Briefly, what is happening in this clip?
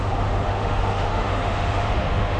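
Cat 568 shovel logger's diesel engine running steadily with a low hum.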